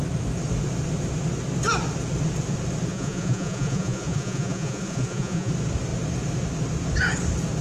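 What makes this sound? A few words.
street ambience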